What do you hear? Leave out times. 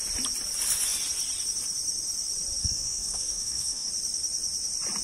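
A steady, high-pitched insect chorus of two unbroken trills at slightly different pitches.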